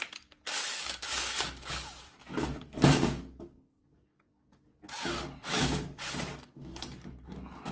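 Electric drill boring out a hole in a snowboard binding part in bursts, with a pause of about a second past the middle before drilling resumes.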